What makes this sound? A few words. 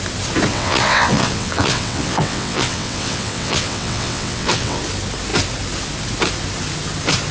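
taps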